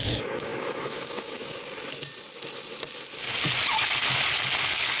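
Raw chicken pieces sizzling in hot cooking oil in a wok over high heat. The sizzle gets clearly louder about three and a half seconds in.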